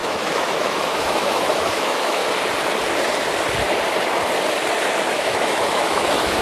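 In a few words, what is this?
waterfall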